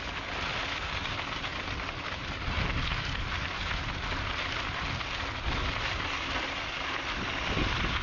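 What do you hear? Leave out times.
Mountain bike tyres rolling over hard-packed dirt and gravel: a steady hiss with a low rumble of bumps underneath.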